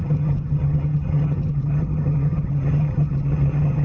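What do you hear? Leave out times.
Steady wind and road noise from a camera moving along with the riders, under a constant low hum.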